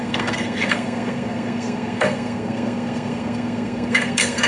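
Metal clinks and clicks of a wrench on an engine mounting bolt as a nylock nut is tightened down, with a sharp click about one and a half seconds in and a quick run of clicks near the end, over a steady background hum.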